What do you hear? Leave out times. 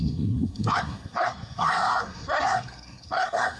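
Lambs bleating.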